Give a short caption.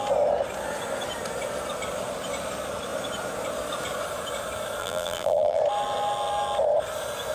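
Small electric gear motors of a Huina 1569 RC bulldozer whirring over a steady mechanical hum.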